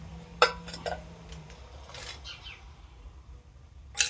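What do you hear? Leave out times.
Glass clinks as a glass beaker is handled and set down in a glass dish.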